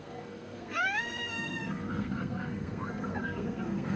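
A single long, high-pitched cry about a second in: it rises at the start, is held level for about a second, then drops away.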